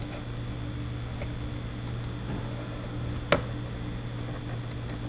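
Computer mouse clicks over a steady electrical hum: a single click, a quick double-click, a sharper single click a little after halfway, then another double-click near the end.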